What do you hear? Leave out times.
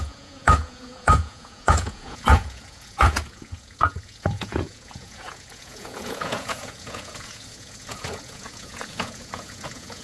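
A machete chopping into a green bamboo pole laid on a wooden log.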